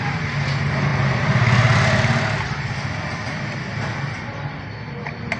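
Refrigerator compressor running with a steady low hum while R134a refrigerant is charged into it. A rushing noise swells and fades about one and a half seconds in.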